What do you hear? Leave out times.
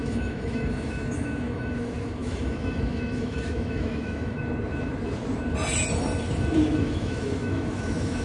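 Freight cars of a manifest train rolling past at track speed, a continuous rumble of wheels on rail broken several times by short, high-pitched wheel squeals.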